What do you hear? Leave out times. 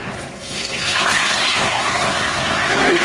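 Maple sap poured from a 5-gallon bucket through a filter bag into a stainless steel stockpot.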